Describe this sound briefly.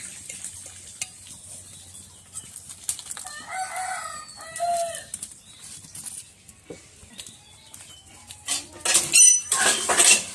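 A stainless steel pot clinking and scraping against a clay pot.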